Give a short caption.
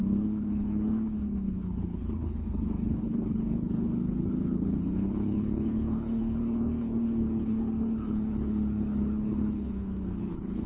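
CFMOTO CForce 1000 ATV's V-twin engine running while riding, its note dipping and rising again several times as the throttle eases off and opens back up.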